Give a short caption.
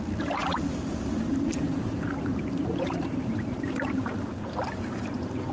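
Boat underway on a river: water splashing and gurgling against the hull over a low steady drone, with short splashes now and then.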